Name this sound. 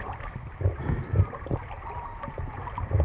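water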